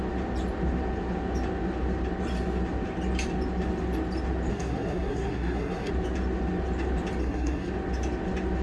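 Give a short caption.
Steady mechanical hum with constant tones, with faint scattered clicks from a caulking gun being squeezed as construction adhesive is run along wooden floor joists.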